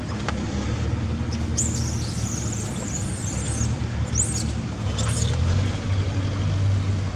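High-pitched squealing from a newborn long-tailed macaque: one wavering squeal lasting about two seconds, starting about one and a half seconds in, then two short sharp squeaks about a second apart. A steady low hum runs underneath.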